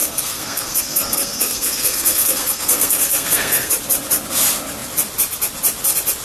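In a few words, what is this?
marker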